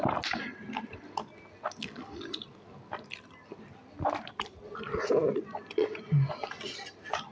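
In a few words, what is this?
chip eating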